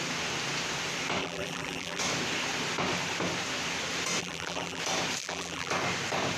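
Heavy meat cleaver chopping through goat head meat and bone onto a thick wooden chopping block. There are a few separate chops, then a quick run of about seven chops, two or three a second, near the end.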